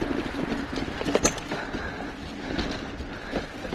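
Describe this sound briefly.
Mountain bike ridden along a bumpy dirt trail covered in fallen leaves. The tyres roll on steadily.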